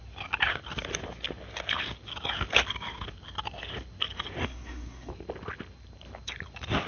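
Blended ice being bitten and chewed, a dense run of small irregular crunches, with one sharper crunch about two and a half seconds in.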